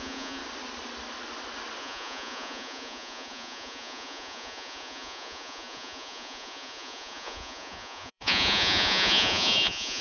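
Waterfall rushing as a steady hiss-like noise. After a short break about eight and a half seconds in, it jumps to a much louder, fuller rush of water up close.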